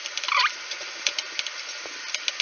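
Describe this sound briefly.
Carrot and spring onion sizzling in hot oil in a metal kadhai.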